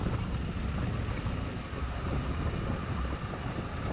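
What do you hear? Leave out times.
Kawasaki VN2000's big V-twin engine running steadily under way, with steady wind rush over the microphone.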